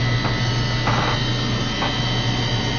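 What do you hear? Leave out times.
Steady low hum of the boat's air conditioning running in the cabin.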